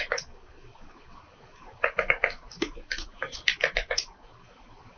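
Computer keyboard keys clicking in short quick runs: a few presses at the start, then a run of about five around two seconds in and more clusters near three and four seconds, each a faint sharp tap.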